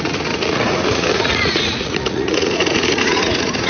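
Steady outdoor background noise with faint voices in the distance.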